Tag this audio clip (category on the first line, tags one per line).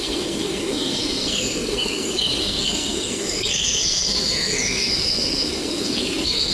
Soundscapes > Nature
alice-holt-forest
nature
Dendrophone
raspberry-pi
sound-installation
data-to-sound
artistic-intervention
natural-soundscape
soundscape
field-recording
weather-data
phenological-recording
modified-soundscape